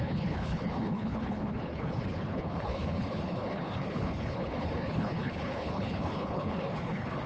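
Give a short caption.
Intermodal freight train's double-stack container cars and trailer flatcars passing close by: a steady rumble of steel wheels on the rails, with light clicks over the track.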